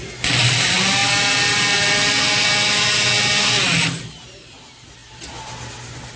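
Sioux valve seat grinder spinning a grinding stone on a valve seat of an aluminium cylinder head: a high motor whine with a grinding hiss. It starts abruptly just under half a second in, runs for about three and a half seconds, then stops with the pitch dropping.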